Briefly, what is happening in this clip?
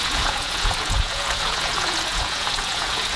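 Battered shrimp deep-frying in a wide pan of hot oil: a steady, dense sizzle.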